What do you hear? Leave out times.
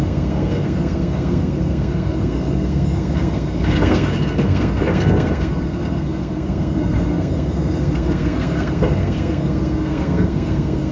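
Link-Belt 160 hydraulic excavator running steadily with a low diesel hum, with a few light knocks scattered through it.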